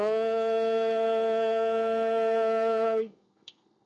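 A man singing one long unaccompanied note. It slides up a little at the start, holds steady for about three seconds, then stops.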